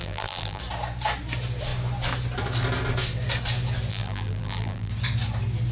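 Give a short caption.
Scattered light clicks and taps of small soap coffee-bean toppers being handled and pressed onto the top of a soap loaf, over a steady low hum.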